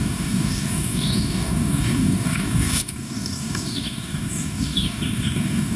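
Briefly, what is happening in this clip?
Low, steady rumble of a distant BR Black 5 4-6-0 steam locomotive working hard with its train.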